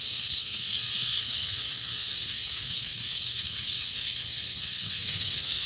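Meat and hotdogs sizzling on a tabletop grill plate: a steady, even hiss.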